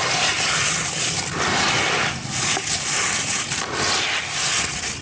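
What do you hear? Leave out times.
Sand-and-cement clump being crumbled and squeezed by hand in a basin of water.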